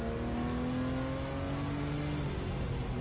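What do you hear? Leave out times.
BMW E36 320i's 2.0-litre straight-six engine and exhaust, heard from inside the cabin.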